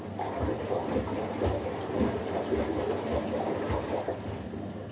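Hoover Dynamic Next DXA610IW3 front-loading washing machine turning its drum during a rinse: water and wet laundry sloshing for about four seconds, starting about half a second in, with several soft low thuds as the load drops.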